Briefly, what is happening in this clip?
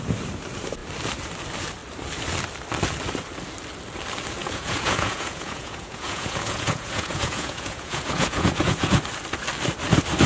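Irregular rustling and crinkling of a woven plastic sack being handled as bamboo shoots are tipped into it from a bamboo basket, with dry fallen bamboo leaves rustling underfoot.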